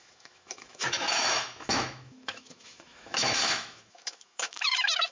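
Steel airgun target being handled and slid on a tabletop: two rough metal scrapes and clatters, the first about a second in and the second a little past the middle. A short, wavering high squeak near the end.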